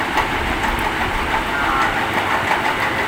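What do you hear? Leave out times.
Aloo tikkis shallow-frying in oil on a nonstick tawa: a steady, even sizzle as they crisp.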